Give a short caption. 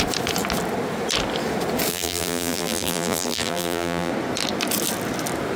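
Fast, silt-laden river rushing steadily.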